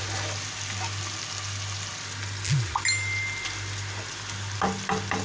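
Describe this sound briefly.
Spatula stirring and scraping a sautéed chili sauce frying in oil in a pan, with frequent irregular sharp clacks against the pan over a low sizzle and a steady low hum.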